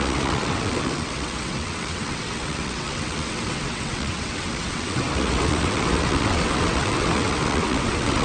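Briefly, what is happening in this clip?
WashTec SoftCare² Pro rollover car wash in its shampoo wash cycle: SofTecs² brushes turning over the car with water spraying, a steady rushing wash noise.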